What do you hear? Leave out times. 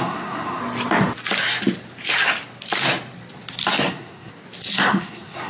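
Chef's knife chopping bok choy and napa cabbage on a wooden cutting board.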